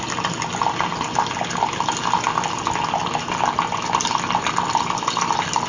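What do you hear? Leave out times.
Water running steadily into a stream table, splashing and trickling down a channel over wet sand and gravel.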